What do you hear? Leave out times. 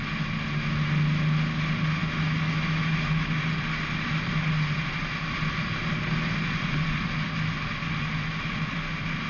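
Car engine droning steadily at cruising speed with rushing wind and road noise, heard from a camera mounted outside on the car's body.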